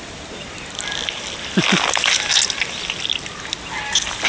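Hands digging in wet pond-edge mud while feeling for an eel: wet squelching, sloshing and crackling that starts about two seconds in and goes on in irregular bursts, with one short low call dropping in pitch at the start of it.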